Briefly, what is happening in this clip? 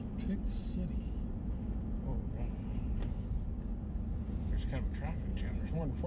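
Road noise inside a moving vehicle's cabin: a steady low rumble of engine and tyres while driving.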